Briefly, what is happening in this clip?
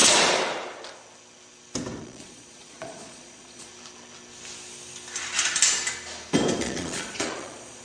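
Pneumatic framing nailer tacking 8-penny nails into a pine 2-by frame.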